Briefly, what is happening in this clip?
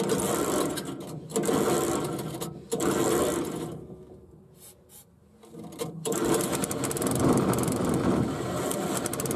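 Small gasoline engine on an irrigation wheel-line mover being pull-started again and again. It gives a few short bursts.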